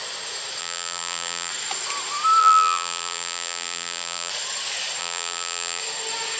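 Outdoor forest ambience: a steady hiss with a thin, constant high-pitched whine. About two and a half seconds in comes one short call that rises and falls in pitch, the loudest sound here.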